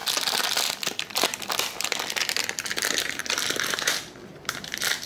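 Food packaging being crinkled and handled, a dense rustle with small clicks that stops about four seconds in, followed by a few light taps.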